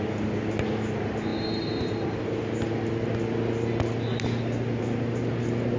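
A volleyball struck by hands during a rally: three sharp slaps, one about half a second in and two close together about three and a half seconds in, over a steady low hum.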